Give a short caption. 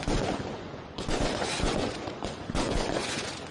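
Fireworks going off without a break.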